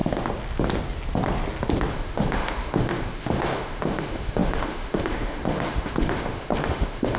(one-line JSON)
{"title": "Ecole d'Art de Saint-Nazaire, France - Intercours", "date": "2015-11-09 19:00:00", "description": "Prise sonore d'un élève marchant d'un cours à un autre à l'Ecole d'Art", "latitude": "47.27", "longitude": "-2.21", "altitude": "13", "timezone": "Europe/Paris"}